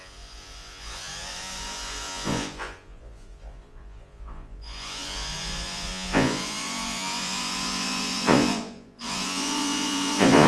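Cordless drill running into a wooden board in three long runs. Its motor whine rises in pitch as each run starts, and each run is broken by loud, harsh bursts.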